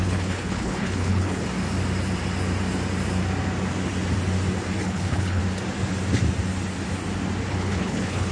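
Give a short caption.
Steady low mechanical hum over constant background noise.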